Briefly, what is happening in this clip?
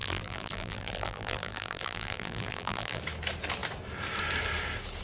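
Clear plastic bag crinkling and rustling as it is opened by hand, with many small scattered clicks and crackles from the plastic.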